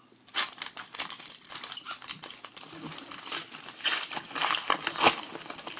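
Foil trading-card pack wrapper crinkling and tearing as it is opened and handled, a busy crackle of many small clicks after a brief quiet start, loudest about four and a half seconds in.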